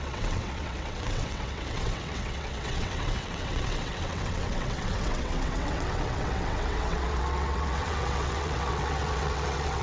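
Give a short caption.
All-terrain vehicle's engine running loudly.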